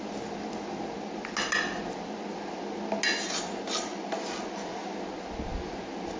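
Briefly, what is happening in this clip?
A handful of short knocks and clinks from a kitchen cleaver, wooden cutting board and stainless steel bowl as chopped water celery is moved from the board into the bowl.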